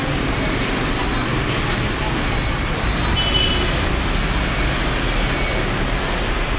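Steady city street traffic noise with a heavy low rumble, carrying through an open shopfront.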